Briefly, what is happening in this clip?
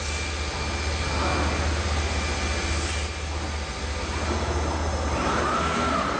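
Homag BAZ 20 CNC woodworking machining centre running: a steady low hum under the whine of its axis drives, which rises, holds and falls several times as the head travels.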